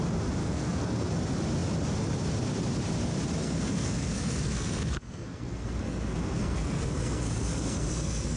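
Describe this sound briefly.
Combine harvester with a corn head running directly over the camera while harvesting corn: a loud, steady mix of engine hum and rushing machinery noise.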